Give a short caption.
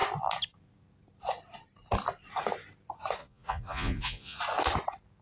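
Paper safety and warranty leaflet rustling and crinkling close to the microphone in irregular bursts as it is unfolded and handled, with a couple of soft knocks.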